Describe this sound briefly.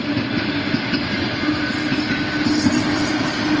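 ЭП2Д electric multiple unit running past on the tracks: wheels clicking over the rail joints over a continuous rolling rumble, with a steady hum.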